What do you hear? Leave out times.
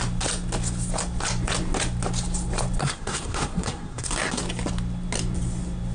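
A tarot deck being shuffled by hand.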